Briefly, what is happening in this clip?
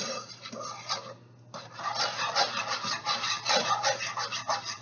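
Wire whisk scraping and rattling fast against the bottom of a nonstick frying pan, whisking a hot melted-butter mixture on the stove.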